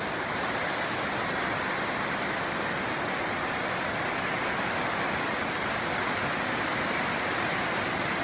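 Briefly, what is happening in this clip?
Ocean surf breaking and washing up onto a flat sandy beach: a steady rush of waves.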